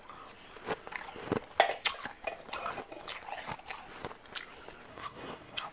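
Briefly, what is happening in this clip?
Close-miked crunching and chewing of powdery crushed ice, in many irregular crisp bites, with a metal spoon scraping and clinking against the plastic blender jar as the ice is scooped.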